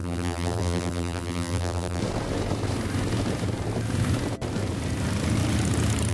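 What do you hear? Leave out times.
Motorcycle engines running steadily with wind rushing over the microphone as a group of motorcycles rides along.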